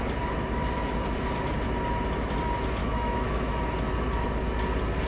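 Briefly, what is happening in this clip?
Volvo B7TL double-decker bus's diesel engine, heard from inside the bus while it is under way: a steady low drone carrying a high, steady whine, the bus's loud 'hoover' sound.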